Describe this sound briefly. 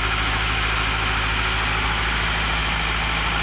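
Diesel engine of a Doosan P185WJD portable air compressor running steadily.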